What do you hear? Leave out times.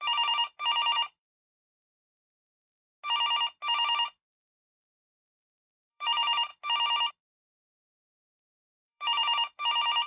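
Desk telephone bell ringtone.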